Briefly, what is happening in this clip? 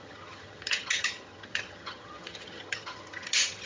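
Scattered small clicks and taps of the metal and plastic parts of a Crosman 357 pellet pistol being handled and set down on a wooden table.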